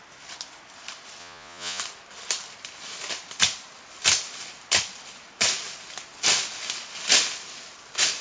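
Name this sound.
impacts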